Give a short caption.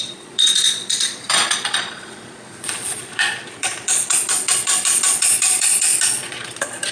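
Metal kitchen utensils clattering and scraping against dishes and bowls during food preparation, with ringing clinks.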